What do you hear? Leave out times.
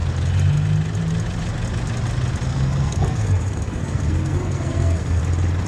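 Yamaha XTZ 250's single-cylinder engine running steadily with a low, even note.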